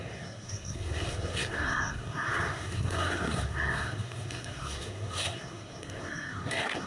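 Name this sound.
bird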